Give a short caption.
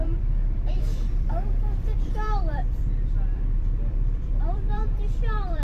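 Steady low rumble of a moving double-decker bus, heard from its upper deck, with indistinct voices now and then.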